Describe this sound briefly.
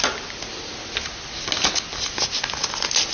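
Fingers patting and tamping potting soil in a plastic seed tray.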